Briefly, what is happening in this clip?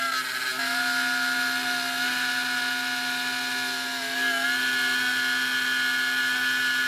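Eleksmill desktop CNC mill's spindle and bit cutting particle board.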